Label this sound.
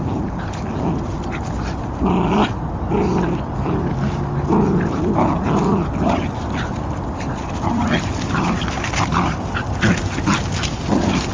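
dog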